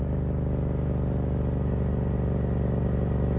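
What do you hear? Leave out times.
2018 Yamaha MT-07's 689 cc parallel-twin engine running through an Akrapovic carbon Racing Line full exhaust with the dB killer removed, cruising at steady part throttle in third gear.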